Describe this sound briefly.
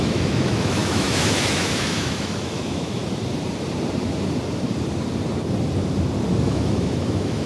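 Ocean surf: a continuous rush of waves washing onto the shore, swelling and easing as several waves break.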